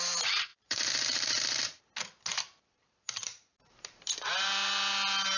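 Film camera sounds: a dense burst of rapid clicking about half a second in and a few short clicks after it. From about three and a half seconds in comes a steady humming whir whose pitch dips briefly and returns.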